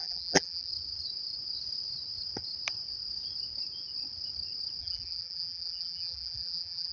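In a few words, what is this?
insects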